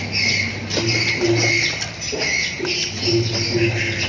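A dove cooing in short repeated low notes, with small birds chirping higher up at the same time.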